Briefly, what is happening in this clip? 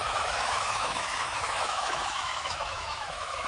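Kyosho Optima Mid RC buggy driving on icy, snowy pavement: its brushed electric motor whining and its tyres scrabbling over the snow and grit.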